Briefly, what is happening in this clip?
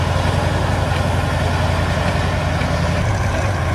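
Crawler bulldozer's diesel engine running steadily at an even low pitch as the machine wades through deep floodwater.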